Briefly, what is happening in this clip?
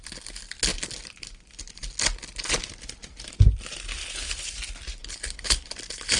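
Foil trading-card pack wrappers crinkling and tearing as packs of Panini Prizm basketball cards are ripped open and peeled back by hand: a dense, irregular crackle with a few dull thumps.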